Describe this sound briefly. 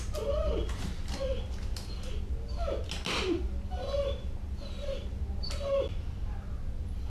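A restrained Staffordshire Terrier cross whimpering in short, falling whines, over and over. A few sharp snaps come as disposable gloves are pulled on.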